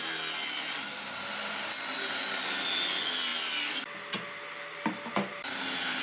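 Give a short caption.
Combination jointer-planer running, its motor whine dipping and recovering in pitch again and again as boards are fed through the cutterhead.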